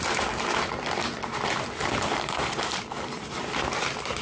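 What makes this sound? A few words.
paper flyer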